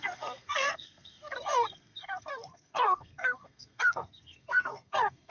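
Grey francolin calling: a series of short notes that each fall in pitch, roughly two a second, coming faster toward the end.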